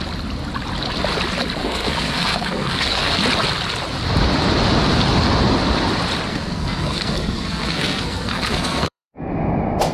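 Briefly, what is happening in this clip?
Surf washing around a camera held at the waterline: small waves breaking and water swirling close by, dense and fairly loud.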